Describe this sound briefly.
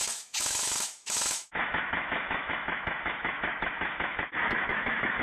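Airsoft electric guns, a KWA SR10 and an Echo1 Stag 15 M4, firing on an 8.4 V battery in a rate-of-fire test: quick single shots, short bursts and longer full-auto strings, the gearbox cycling with each shot.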